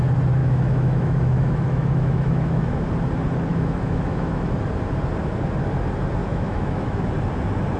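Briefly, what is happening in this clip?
Steady road and engine noise inside the cabin of a Ford Mustang cruising at highway speed.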